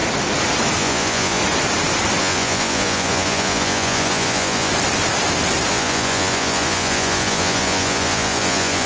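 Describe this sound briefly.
The Aare river rushing fast through a narrow rock gorge: a steady, even noise of turbulent white water that does not change.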